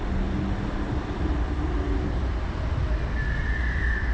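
Artificial waterfall pouring through an opening in a rock ceiling into a shallow pool: a loud, steady rushing roar, heaviest in the low end. A faint high tone joins it about three seconds in.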